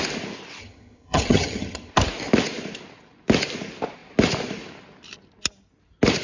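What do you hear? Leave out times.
Pistol shots from a 9mm Glock-pattern handgun built on an 80 Percent Arms GST-9 80% frame.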